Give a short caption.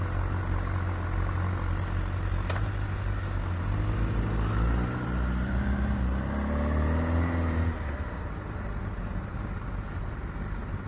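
Sport motorcycle engine running at low speed.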